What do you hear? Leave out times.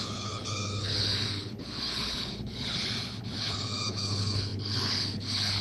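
Coin-operated kiddie train ride running.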